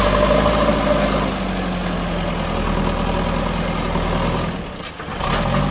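JCB 3DX backhoe loader's diesel engine running with a steady drone. It drops away briefly about four and a half seconds in, then picks back up with the pitch rising a little.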